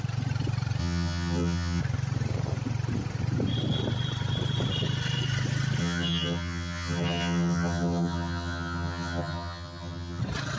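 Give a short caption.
Motorcycle engine running steadily at cruising speed, heard from on the bike, with wind and road noise over it.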